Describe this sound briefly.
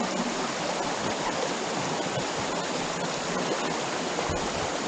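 Steady rush of water from a flowing stream.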